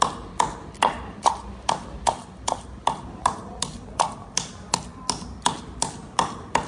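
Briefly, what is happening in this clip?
Wooden pestle pounding red chilies and garlic in a wooden mortar.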